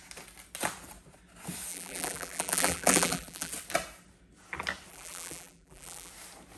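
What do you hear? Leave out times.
Packing tape being picked at with fingernails and peeled off a cardboard box.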